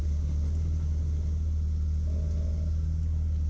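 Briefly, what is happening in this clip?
Off-road vehicle's engine idling steadily while stopped, heard from the dashboard as an even low rumble.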